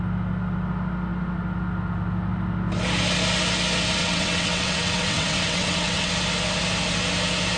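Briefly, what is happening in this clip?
Pressure washer pump running steadily while it fills an air-compressor tank with water for a hydrostatic test.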